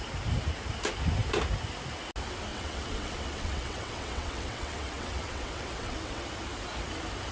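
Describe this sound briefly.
Steady hiss of background noise.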